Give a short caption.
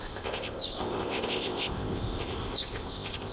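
Small birds chirping again and again over a steady low hum.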